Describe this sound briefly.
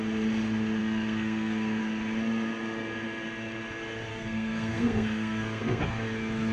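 Jet ski engine running at speed with a steady pitched hum and rushing spray.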